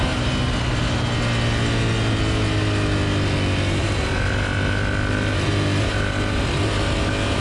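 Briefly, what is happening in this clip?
2011 Ducati Monster 696's air-cooled L-twin engine accelerating through the gears: its note climbs in several long rising sweeps, each dropping back at a gear change.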